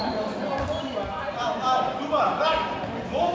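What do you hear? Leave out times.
Players' voices calling out in a large, echoing sports hall, mixed with the thuds of a futsal ball being kicked and bouncing on the wooden floor.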